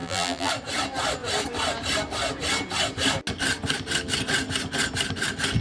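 Hacksaw cutting through a bicycle fork's steerer tube clamped in a saw guide, in quick, even back-and-forth strokes, about three to four a second.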